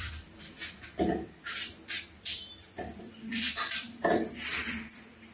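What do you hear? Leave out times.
Knife cutting peeled raw green banana into chunks, with the pieces dropping into a steel mixer-grinder jar: a faint, irregular series of clicks and soft knocks.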